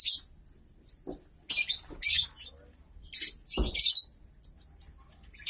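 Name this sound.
lovebird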